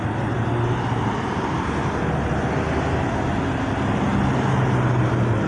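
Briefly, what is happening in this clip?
Road traffic.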